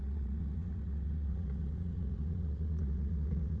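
Jeep LJ's 4.0-litre inline-six engine running steadily at low revs in low-range crawl gearing, a constant low drone with no revving.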